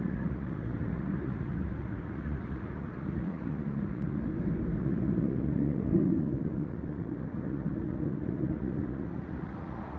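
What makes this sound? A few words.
jet aircraft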